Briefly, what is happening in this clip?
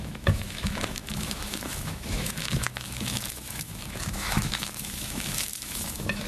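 Wet reformed gym chalk being crushed: a steady run of crackling, fizzing crunches and small sharp clicks.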